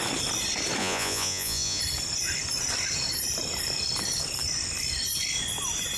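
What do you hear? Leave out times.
Night insect chorus of crickets trilling in a steady, pulsing rhythm. Occasional short rustles and snaps of undergrowth come through as someone moves through the vegetation.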